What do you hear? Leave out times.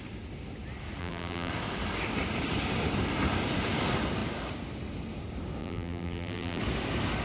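Small sea waves breaking and washing up a sandy beach.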